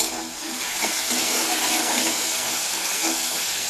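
Diced potato frying in hot mustard oil in a kadai, sizzling loudly and steadily as a metal spatula stirs it. It starts abruptly with a sharp clack and eases off near the end.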